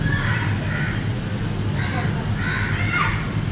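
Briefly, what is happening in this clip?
Crows cawing over and over in the background, faint, over a low steady hum.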